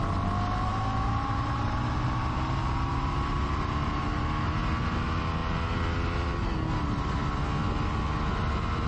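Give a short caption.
Sport motorcycle engine at road speed with wind rushing over the camera.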